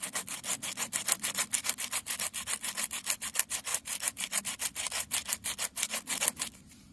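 A thin piece of deer bone ground back and forth on a flat stone to shape it, giving fast, even rasping strokes, about six a second, that stop about six and a half seconds in.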